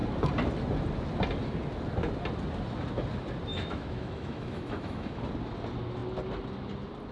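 Narrow-gauge passenger cars rolling past, a low rumble of wheels on rail with irregular clicks and clanks, slowly fading.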